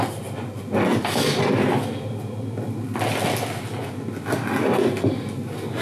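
Black plastic plant pots and potting compost being handled on a plastic tray: irregular scrapes and rustles with a few light knocks, the sharpest near the end.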